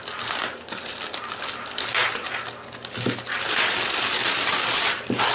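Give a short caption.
Cardboard box and plastic packaging crinkling and rustling as a security camera is unpacked from its bag and foam inserts, with irregular crinkles and sharp clicks.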